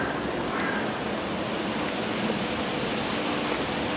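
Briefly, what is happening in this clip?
Steady outdoor background noise, an even wind-like hiss.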